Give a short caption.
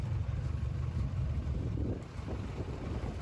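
Motorcycle engine idling close by, a steady low thrum, with faint voices in the background.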